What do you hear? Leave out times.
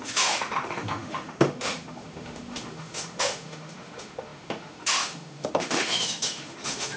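Clear packing tape being pulled off the roll in several rasping strips and pressed onto cardboard boxes, with scattered clicks and cardboard handling noises.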